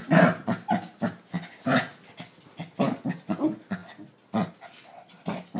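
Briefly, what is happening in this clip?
Small dog play-growling in rapid, continuous short bursts while mouthing and play-biting a person's hand.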